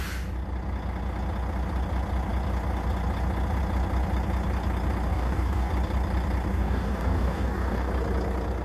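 A 2004 Volvo highway tractor's diesel engine, which looks to be a Volvo D12 inline-six, idling steadily with an even low rumble. A brief hiss comes right at the start.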